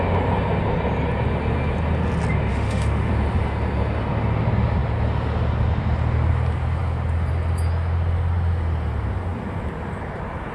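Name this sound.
freight train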